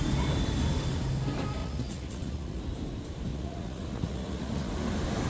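Express passenger train running at speed on the rails, heard from on board: a steady rumble of wheels on track with rushing air.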